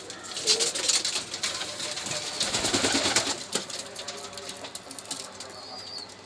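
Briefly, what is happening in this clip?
Domestic pigeons cooing.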